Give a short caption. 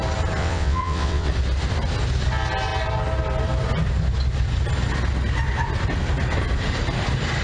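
Freight train's boxcars rumbling and clacking along the rails.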